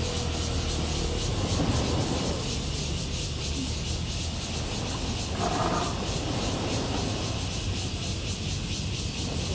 榕堤, Tamsui District 新北市 - Sound tide and Cicadas cry
Before typhoon, Sound tide, Cicadas cry
Zoom H2n MS+XY